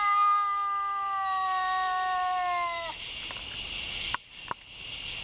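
A cat's long, drawn-out yowl, held at a steady pitch for about three seconds and dropping off at the end.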